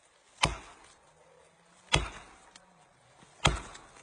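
Felling wedges being hammered into the back cut of a large tree trunk: three heavy, sharp blows, about one every second and a half.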